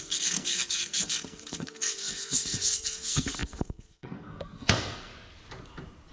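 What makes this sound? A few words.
suspension arm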